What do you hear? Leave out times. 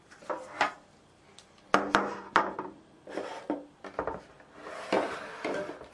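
Irregular bursts of rubbing and scraping with a few sharp knocks: a plastic piping bag being filled with madeleine batter using a silicone spatula, while baking trays are handled.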